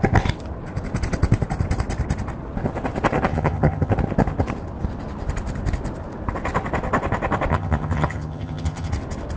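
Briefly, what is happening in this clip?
A plastic stick scraping and crumbling pressed eyeshadow in a plastic palette, in repeated scratchy strokes with occasional sharp knocks.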